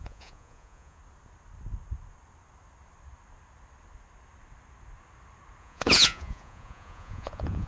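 A golf club swung at a ball on the tee: one sharp swish and strike about five and a half seconds in, falling quickly in pitch.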